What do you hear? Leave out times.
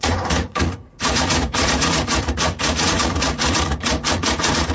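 Smith Corona Coronet Super 12 electric typewriter being typed on quickly.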